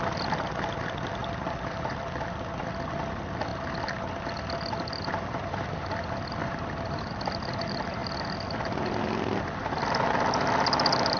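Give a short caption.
Motorcycle engines running at low speed in slow, crowded traffic. The engine noise is steady.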